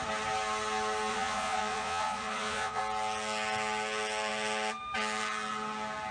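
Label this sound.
fire truck horn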